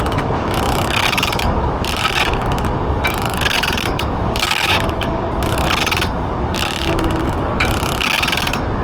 Water, Wood & Steel, Seattle, WA, USA - Water, Wood & Steel
Incoming swells moving a steel ladder, it's brackets squeaking against a damp wood pylon, which has been slowly coming loose over the years.
Sony PCM-MD50
August 2013